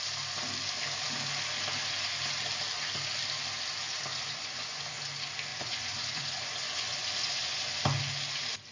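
Masala-coated quail pieces deep-frying in hot oil in a kadai: a steady, loud sizzle. One sharp knock comes about eight seconds in, and the sizzle drops off suddenly just after.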